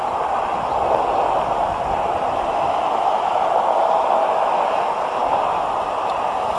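Steady rushing outdoor noise with no distinct events, swelling slightly after about a second.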